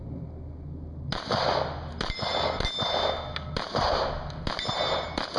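Handgun fired in a string of about eight shots, roughly a second apart, beginning about one and a half seconds in. Each shot is followed by the ring of a struck steel plate target.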